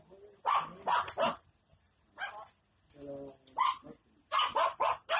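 A dog barking in short sharp barks: a quick run of three about a second in, single barks after that, then a fast run of barks near the end.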